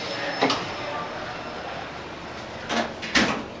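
Otis elevator car doors sliding shut, with a short knock about half a second in and a brief, louder noise about three seconds in.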